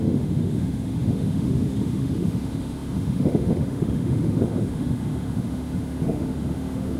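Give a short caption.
Wind buffeting the microphone on a moving motorcycle, a rough gusting rumble with the engine's steady drone underneath.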